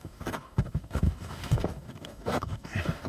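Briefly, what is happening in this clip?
Hand fumbling with plastic under-dash trim and a footwell light pod.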